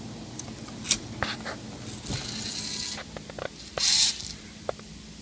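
LEGO Mindstorms Rubik's Cube robot at work: scattered plastic clicks and two short scraping rasps, the second and louder one about four seconds in, over a low steady hum.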